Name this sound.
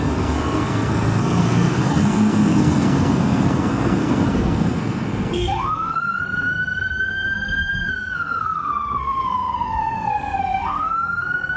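fire engine siren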